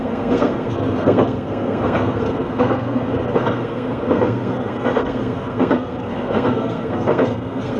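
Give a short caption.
Shimabara Railway diesel railcar running along the line, heard from inside the car: a steady engine drone with the clickety-clack of the wheels over the rail joints.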